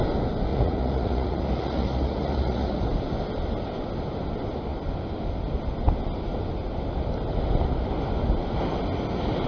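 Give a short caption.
Rough ocean surf washing and foaming over the rocks, with wind rumbling on the microphone.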